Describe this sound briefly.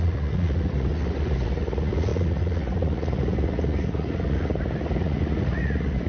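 Steady low drone of helicopter rotors and engines circling overhead.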